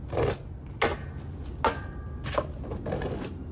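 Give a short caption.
Irregular clicks and knocks.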